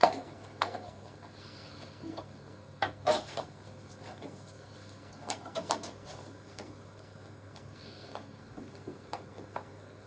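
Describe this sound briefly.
Scattered faint clicks and knocks of a clip-on LED lamp's plastic crocodile clip and swan-neck arms being handled and positioned on a scroll saw's metal arm.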